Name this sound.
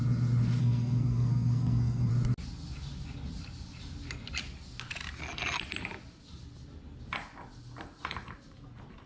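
metal parts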